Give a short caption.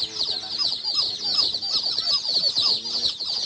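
A large brood of day-old kampung chicken chicks peeping nonstop, many high-pitched cheeps overlapping into one continuous chorus.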